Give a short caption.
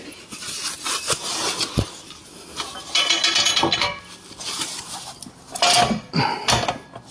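3-tonne ratchet jack stand being raised by hand under a rock slider.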